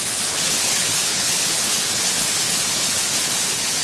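Canal lock water gushing through an opened gate paddle and crashing into the chamber below: a steady, unbroken rush of white water as the lock passes water from one level to the other.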